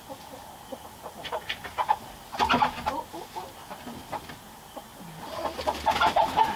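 Backyard chickens clucking: a short burst about two and a half seconds in, then a longer run of clucks from about five and a half seconds on.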